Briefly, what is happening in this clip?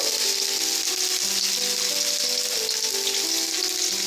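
Boiled, peeled potatoes going one by one into hot mustard oil in a kadai, the oil sizzling steadily. The sizzle flares up louder several times as more potatoes go in.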